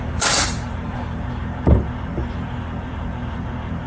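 Kitchen handling sounds at a counter: a short, sharp sound about half a second in and a dull knock about two seconds in, over a low steady background hum.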